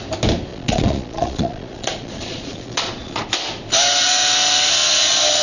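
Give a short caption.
Ryobi cordless electric chainsaw's brushed DC motor run in on-off trigger bursts.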